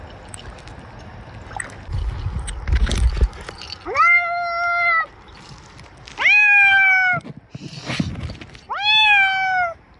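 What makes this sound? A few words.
cat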